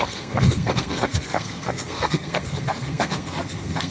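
Quick footsteps on a concrete path: a fast, fairly faint run of light clicks and low thuds, about four or five a second.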